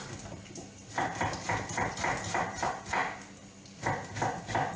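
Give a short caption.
Kitchen knife chopping on a wooden cutting board.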